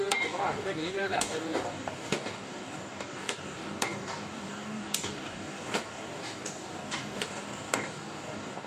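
Hand hammer striking a steel punch held against a truck clutch plate: sharp metallic blows about once a second, some ringing briefly.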